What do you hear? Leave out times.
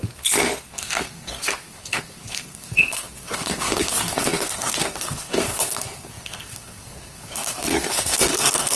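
Chewing and biting on a crunchy snack.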